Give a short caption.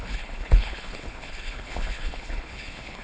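Mountain bike ridden over a leaf-covered dirt trail: a steady low rumble of the ride with scattered knocks and rattles from the bike over bumps.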